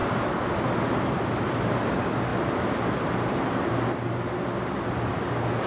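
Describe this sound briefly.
Loud, steady drone of a 1000-foot lake freighter's engines and machinery passing close by, with a constant low hum, over the rushing wash of water churned up at its stern.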